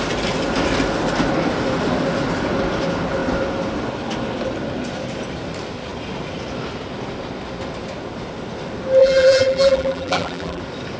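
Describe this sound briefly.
Tatra T3 trams running on the rails round a curve.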